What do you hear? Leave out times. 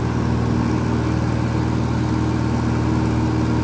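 Cessna 172's single piston engine and propeller running steadily, heard from inside the cabin.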